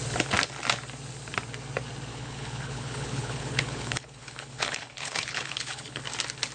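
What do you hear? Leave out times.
Wooden chopsticks clinking and scraping against a glass cup and a ceramic bowl as food is moved between them, in many light clicks.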